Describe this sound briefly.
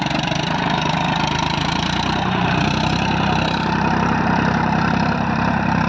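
Massey Ferguson 241 DI tractor's three-cylinder diesel engine running under load while pulling a seed drill.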